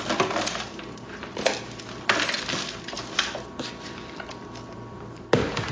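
Pre-moistened potting soil poured from a plastic tub into an aluminum roasting pan: soft rustling with a few scattered knocks, and one sharp knock near the end.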